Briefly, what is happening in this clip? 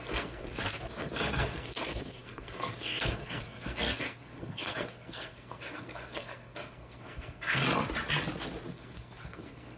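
Two dogs play-wrestling on a bed: growls and breathing mixed with scuffling on the bedding, in irregular bouts that come and go.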